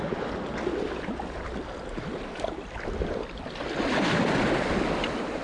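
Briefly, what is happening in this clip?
Small surf waves washing in over the shallows.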